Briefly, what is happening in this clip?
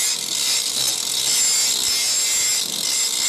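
Electric angle grinder working the steel of a motorcycle sidecar frame: a steady harsh grinding hiss, broken by a few short pauses where the disc comes off the metal and the motor's hum rises in pitch.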